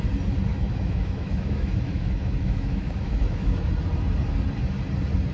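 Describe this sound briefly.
Steady low rumble of a train rolling through a grade crossing, heard from inside a car.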